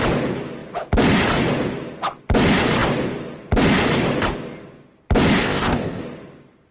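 Revolver shots, five of them about a second and a half apart, each dying away in a long echoing tail, with lighter clicks in between.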